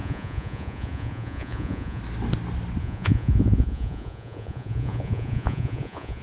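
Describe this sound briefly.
Street ambience.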